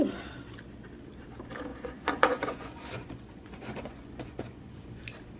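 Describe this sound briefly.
Cardboard pizza box being handled and its lid closed.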